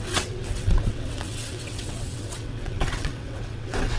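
Sports trading cards being handled by hand: a few scattered rustles and light clicks.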